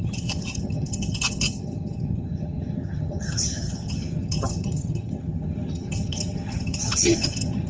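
A few short sips from a stemmed glass, heard as brief airy slurps, mixed with small clicks and knocks of the glass being handled, over a low steady room hum.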